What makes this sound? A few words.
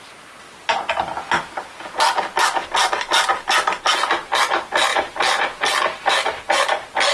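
screwdriver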